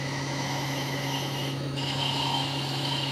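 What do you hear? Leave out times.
Wood lathe running with a steady motor hum while a small spindle is cut lightly with a carbide pin-turning tool, giving a soft scraping hiss.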